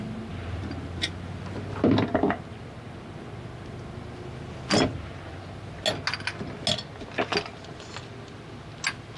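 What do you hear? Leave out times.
Irregular clicks, clinks and scrapes of brass plumbing fittings and hand tools being handled as a brass valve fitting is fitted onto a tankless water heater.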